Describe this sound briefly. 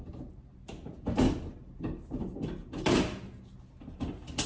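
Steel front cover of a residential breaker panel being handled and taken off: a series of irregular metal knocks, scrapes and clanks.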